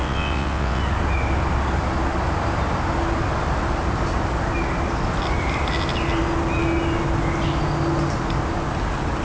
Wind sounds on pine trees canopy and trunk bending. Distant traffic and lawnmower.
Vent au sommet des pins et tronc se pliant. Bruit de trafic lointain et une tondeuse à gazon.
Rønne, Denmark, 12 May